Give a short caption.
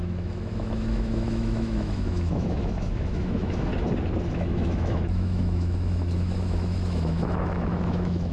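Jeep Wrangler JL engine pulling uphill.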